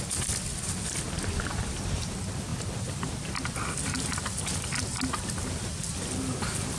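Dry leaf litter crackling and rustling in scattered crisp clicks as a young macaque moves over it, with one sharper snap about four and a half seconds in.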